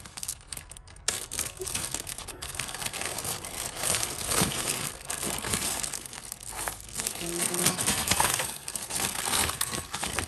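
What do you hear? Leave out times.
Clear plastic bag of mixed costume jewellery crinkling and rustling as it is handled and opened, in a dense run of sharp crackles.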